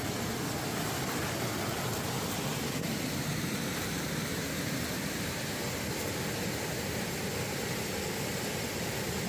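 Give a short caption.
River rapids rushing steadily.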